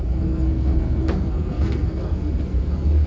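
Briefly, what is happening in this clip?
Steady low rumble of a jet bridge beside a parked airliner, with a few scattered knocks and clicks.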